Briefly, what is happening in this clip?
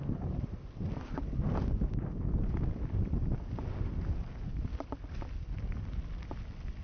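Wind buffeting the microphone of a camera on a mountain bike riding downhill, over the rumble and crunch of tyres on a gravel track and small rattles from the bike.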